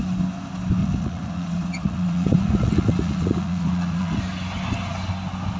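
Kubota rice combine harvester's engine running with a steady hum, with a short cluster of low thumps about halfway through.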